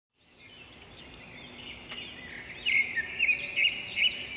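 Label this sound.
bird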